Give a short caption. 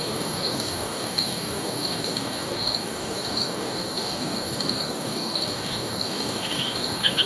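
Rainforest insects chirring steadily and high, with a few short bird chirps.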